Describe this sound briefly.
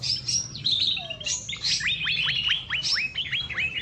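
Cucak mini bird singing at length in rapid high chirps and trills, near-continuous with only short pauses, with other small aviary birds chirping alongside.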